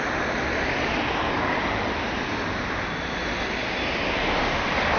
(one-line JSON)
{"title": "Rue de Frameries, Mons, Belgium - A road called hell", "date": "2017-12-02 15:00:00", "description": "Waiting for friends, I took a few time to record this road. I'm thinking about people living here. How is this possible ?", "latitude": "50.43", "longitude": "3.91", "altitude": "50", "timezone": "Europe/Brussels"}